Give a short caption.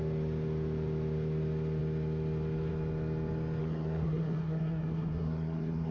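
An engine running at a steady speed: an even, low drone whose pitch barely changes.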